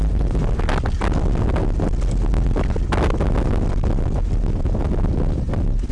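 Heavy wind buffeting on the microphone of a mountain bike riding fast down a dirt trail. Constant rattling and knocks come from the bike jolting over bumps.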